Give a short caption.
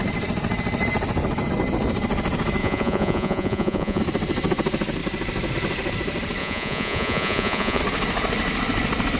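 Firefighting helicopter with a water bucket slung below, flying overhead: a steady rotor chop with a high whine, its tones drifting slowly in pitch as it moves.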